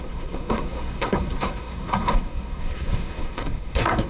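Light, irregular clicks and ticks of a screwdriver backing out a screw and the sheet-metal cover of a dehumidifier's electrical compartment being taken off, with a short cluster of clicks near the end.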